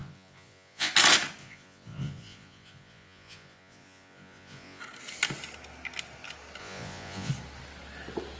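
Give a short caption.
Scattered small clicks and taps of metal tweezers and a pick working against the plastic housing and a wire connector of a portable Bluetooth speaker.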